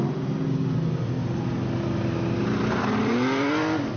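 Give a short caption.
Production sedan race car engines running.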